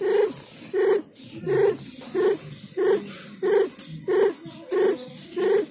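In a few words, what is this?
cat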